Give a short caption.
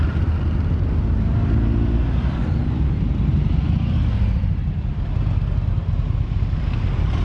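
A column of motorcycles riding slowly past one after another, their engines running at low revs.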